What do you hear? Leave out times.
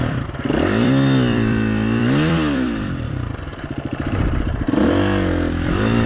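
KTM 350 EXC-F single-cylinder four-stroke dirt bike engine revving up and dropping back again and again under throttle, with frequent sharp knocks and clatter.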